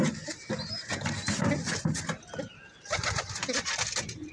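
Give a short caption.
Young pigeons handled in a wooden nest box.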